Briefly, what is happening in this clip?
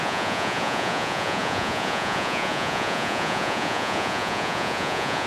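Steady rushing of a stream running over stones.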